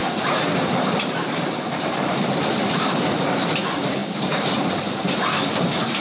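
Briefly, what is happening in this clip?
Robotic assembly cell running, with Fanuc delta picking robots and the assembly machine handling plastic parts and metal pins. It makes a steady, dense clatter of quick clicks and knocks over a constant hiss.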